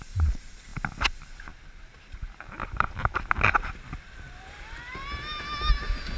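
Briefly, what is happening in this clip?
Flume-ride boat rumbling and clattering along its water trough, with a run of sharp knocks and clunks.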